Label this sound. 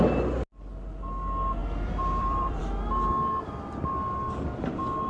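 heavy machinery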